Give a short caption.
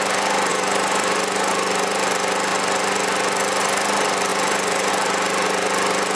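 Small petrol engine running steadily at a set speed in standard trim, on fuel alone without HHO, while driving a generator load of about 350 watts. The note holds even, with no change in speed.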